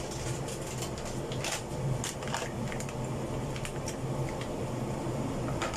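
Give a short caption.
Hot oil frying in a pan, popping and spattering in irregular sharp crackles.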